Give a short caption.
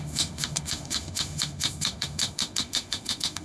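Chef's knife slicing peeled garlic cloves into thin rounds, each stroke a sharp tap of the blade on the cutting board.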